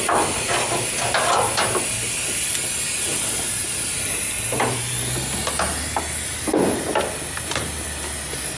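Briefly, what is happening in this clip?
Scattered metal clinks and knocks as tools are set against the fan clutch.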